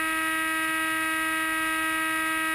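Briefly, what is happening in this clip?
RC flying wing's motor and propeller heard from the GoPro on board, running at full throttle with a steady whine that holds one pitch. The motor is kept at 100% because the camera's weight penalises the plane.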